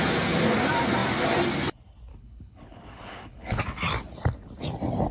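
A steady rushing hiss of a hose spraying water, heard from inside a car, stops abruptly about two seconds in. After a moment of near silence, a dog makes scattered short whimpering and snuffling sounds, with a louder one near the end.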